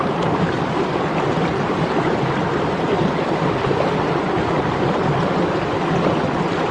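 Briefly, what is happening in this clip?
Shallow stream flowing over rocks, with a steady rush and babble of water.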